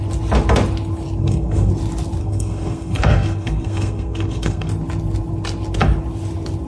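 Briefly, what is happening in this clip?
Silicone spatula stirring and scraping cabbage in a nonstick frying pan, with a few light knocks against the pan.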